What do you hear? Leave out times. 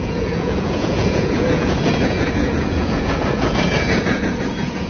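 Train rolling past on the Canadian National line, wheels rumbling and clattering steadily over the rails.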